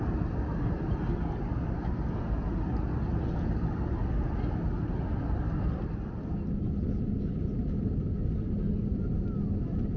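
Steady cabin noise of an Airbus A320 in cruise: a constant rush of airflow and engine hum. About six seconds in it turns duller, with a steady low hum and a faint high whine.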